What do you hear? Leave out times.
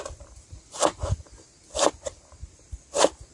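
Knife chopping a carrot on a wooden cutting board.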